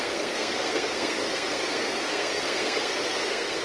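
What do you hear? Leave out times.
Steady rush of a fast-flowing river over rocks, an even hiss with no distinct events.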